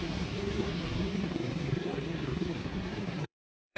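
Steady roadside traffic noise with vehicle engines running, cutting out completely for about half a second near the end.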